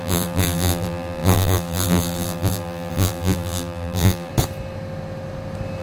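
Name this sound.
surgical handling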